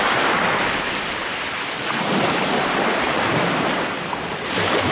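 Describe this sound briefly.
Small sea waves breaking and washing up a sandy beach.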